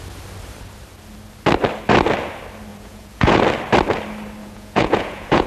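Machine-gun fire: sharp gunshots in single shots and short bursts of two or three, each with a brief ringing tail, beginning about one and a half seconds in and coming thicker toward the end.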